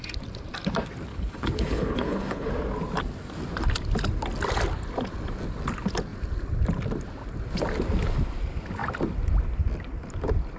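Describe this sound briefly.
Wind rumbling on the microphone aboard a fishing kayak at sea, with many scattered short clicks and knocks from gear being handled.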